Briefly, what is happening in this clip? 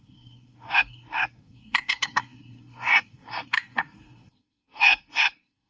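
Common moorhen calling over and over, in short notes and quick runs of several notes with brief pauses between them, over a faint low hum.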